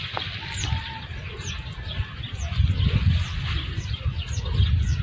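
Small birds giving thin, high, falling chirps about twice a second, with a low, uneven rumble underneath.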